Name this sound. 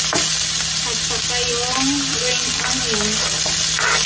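frying garlic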